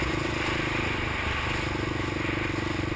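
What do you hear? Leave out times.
Honda XR650L single-cylinder four-stroke engine of a street-legal three-wheeler running steadily under way at cruising speed.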